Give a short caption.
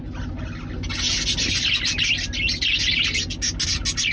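Budgerigars warbling and chattering in long, dense bouts.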